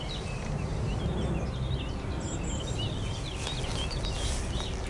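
Small birds chirping and singing, many short quick calls throughout, over a low steady rumble.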